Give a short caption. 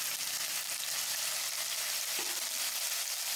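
Chopped red onion sizzling loudly in hot olive oil in an enamelled cast-iron pot.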